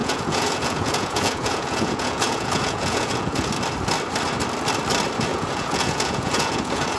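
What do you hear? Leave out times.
Rail bike rolling along an old railroad track, its steel wheels on the rails giving a steady rolling rattle full of small clicks.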